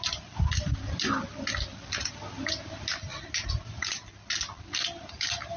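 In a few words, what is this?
clicks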